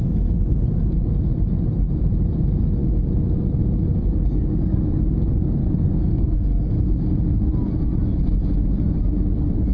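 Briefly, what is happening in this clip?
Steady cabin noise of an Airbus airliner on final approach, a low rumble of engines and rushing air heard from a window seat.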